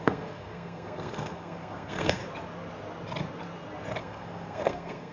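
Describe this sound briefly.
Large tailor's shears cutting through khaki fabric.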